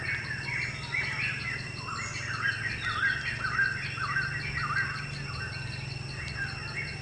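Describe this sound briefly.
Wild birds chirping in a continuous chorus of quick, repeated high notes, with a faint steady high-pitched whine beneath.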